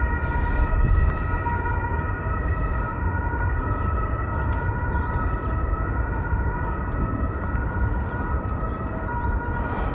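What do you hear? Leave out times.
DJI Mini drone's propellers humming steadily, a chord of several fixed whining tones, over a low wind rumble.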